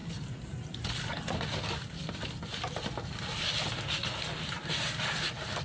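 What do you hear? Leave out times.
Hands kneading and rubbing slimy eels in salt, a dense, irregular gritty crackling and squelching as the salt scours the slime off the skin. A steady low hum runs underneath.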